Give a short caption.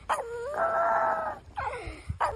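Small black flat-faced dog howling, head thrown back, in about five long drawn-out notes that slide in pitch.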